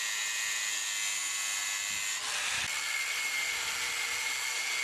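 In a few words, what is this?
angle grinder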